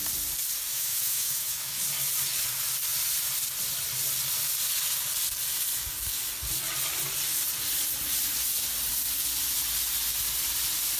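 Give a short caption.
Meatballs sizzling steadily as they fry on a flat griddle plate over a charcoal fire.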